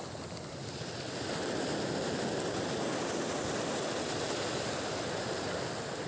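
Small waves breaking and washing up a pebble beach, the wash swelling louder about a second in and then holding steady.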